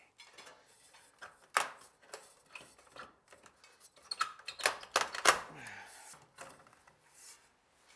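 Irregular clicks, knocks and light clinks of small metal and plastic fixture parts being handled and pulled free while an old ceiling light fixture is taken apart. The loudest knocks come about two thirds of the way in.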